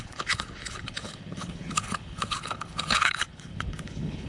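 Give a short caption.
Handling noise on the GoPro's own microphone: irregular plastic clicks and scrapes as the camera is fitted onto a handheld grip, over a steady low rumble.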